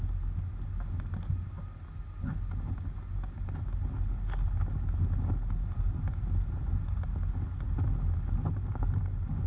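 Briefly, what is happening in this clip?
Tyres rolling over a gravel dirt road, heard close from the front bumper: a steady low rumble with frequent small clicks and ticks of stones, and wind buffeting the microphone. No engine noise stands out, as the vehicle is very quiet.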